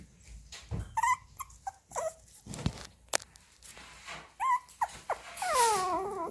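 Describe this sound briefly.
Chihuahua puppy whimpering: many short, high squeaks and yips throughout, with a few longer whines that fall in pitch.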